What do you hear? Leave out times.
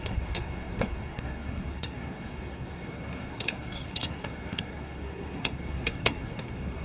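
Scattered sharp metallic clicks of a spanner working a bolt on the cutting-blade bracket of a vertical form-fill-seal packing machine as the blade is tightened in place, over a steady low hum.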